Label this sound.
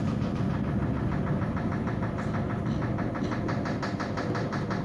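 washing machine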